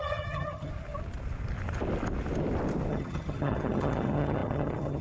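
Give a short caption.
Mountain bike speeding downhill.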